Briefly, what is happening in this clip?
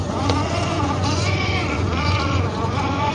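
Axial SCX10 II Deadbolt RC rock crawler's electric motor and drivetrain whining as it crawls over rock, the pitch repeatedly rising and falling with the throttle.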